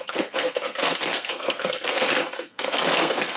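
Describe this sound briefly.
Packaging being handled and opened.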